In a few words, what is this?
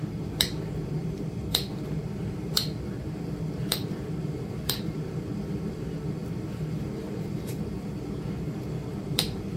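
flintknapping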